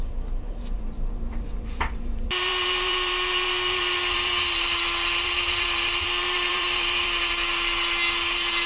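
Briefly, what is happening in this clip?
Rotary tool with a cut-off wheel starting up and running at a steady high whine while it grinds through an engine-mount screw, trimming it about a quarter inch shorter; the grinding comes and goes over the whine.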